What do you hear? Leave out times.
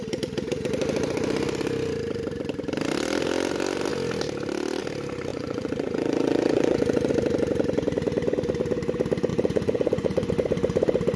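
Freshly rebuilt 110cc single-cylinder four-stroke step-through motorcycle engine with an open pod air filter, on a test run.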